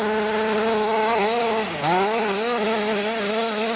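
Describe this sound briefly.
Small 30.5 cc two-stroke engine of a 1/5-scale RC car, worn with somewhat weak compression. It gives a couple of short throttle blips.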